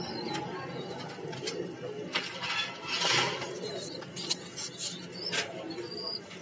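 Domestic pigeons cooing, low coos repeating. A short loud rustle comes about three seconds in, followed by a few sharp clicks.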